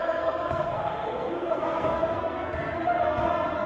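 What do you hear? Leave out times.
A basketball dribbling on a hardwood gym floor, with indistinct shouts and voices from players and spectators.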